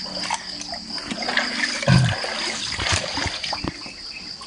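Shallow stream water trickling and splashing as hands scoop water and scrub mud off a motorcycle's tyre, with a few soft knocks and splashes; a steady high-pitched hum runs underneath.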